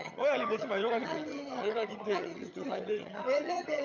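Speech: a woman talking continuously.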